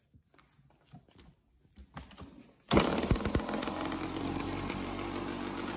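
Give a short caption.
A Kawasaki KDX200's two-stroke single-cylinder engine being kick-started: a few scattered knocks.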